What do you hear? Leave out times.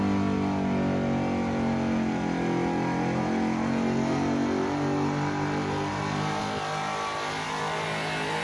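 A stock pickup truck's engine held at high revs under heavy load as it pulls a weight-transfer sled.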